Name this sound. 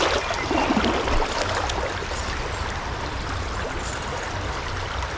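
stream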